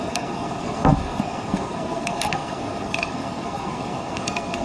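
Pliers and a screwdriver working the stainless steel wire of a wire hose clamp: a few light clicks and ticks, with one sharper knock about a second in.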